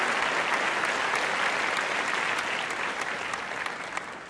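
Applause from a crowd, many hands clapping, fading out over the last second or so.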